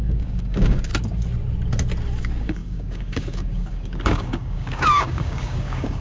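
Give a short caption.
A car's engine runs steadily, heard from inside the cabin as the car pulls over and stops, with a few scattered clicks and knocks.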